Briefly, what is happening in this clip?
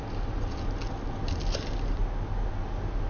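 Knife cutting through the crisp fried batter of chicken wings on a wooden board, giving scattered crackling crunches.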